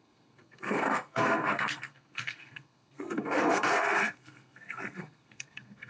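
Die-cast toy buses being slid and handled on a hard tabletop, making rough scraping rubs: two longer scrapes about half a second in and near the middle, then a few shorter, fainter ones.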